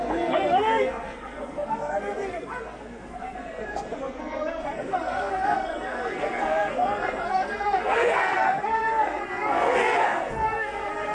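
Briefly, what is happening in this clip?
Large crowd of people talking and shouting over one another.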